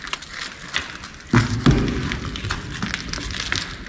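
A Luger-type pistol fired at a plastic kvass bottle: two sharp cracks close together about one and a half seconds in, the second the louder, followed by a few light knocks and rustles as the bottle is handled.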